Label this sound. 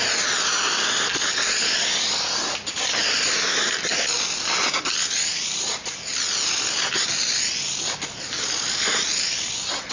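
spray can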